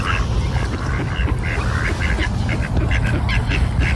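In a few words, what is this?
duck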